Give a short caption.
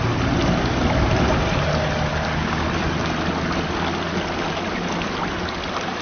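Running water of a mountain stream, a steady rushing.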